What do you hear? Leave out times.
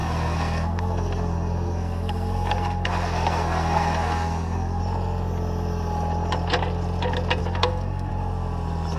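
Takeuchi TB014 mini digger running steadily, its hydraulics whining up and down in pitch as the arm and bucket are worked. The bucket scrapes over gravel and mud in several spells, with a few sharp clunks.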